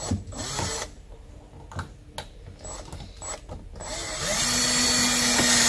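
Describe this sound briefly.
Cordless drill-driver driving a small screw through a metal hook bracket into the wooden sofa frame.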